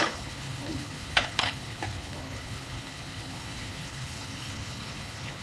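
Chopped onion, tomato and capsicum sautéing in oil in a nonstick kadhai, with a steady sizzle as they are stirred. Sharp utensil taps on the pan right at the start and twice about one and a half seconds in.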